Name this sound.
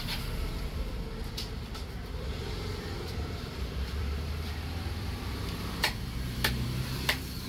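knife chopping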